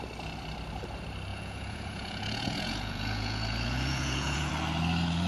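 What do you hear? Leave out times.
Cummins 6BT straight-six diesel in a Mitsubishi L200 pickup, labouring up a steep, axle-twisting climb.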